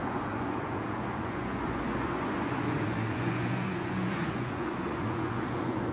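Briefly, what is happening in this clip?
Road traffic noise: a steady wash of passing cars.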